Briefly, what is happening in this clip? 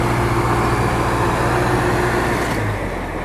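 Tractor engine running steadily with a tractor-drawn lavender harvester working behind it.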